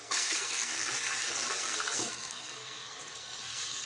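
Toilet flushing: a sudden rush of water about a third of a second in, loudest for the first two seconds, then settling into a steadier swirl and gurgle as the bowl drains.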